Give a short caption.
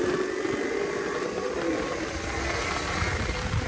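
V8-powered cars accelerating hard at full throttle in a roll race.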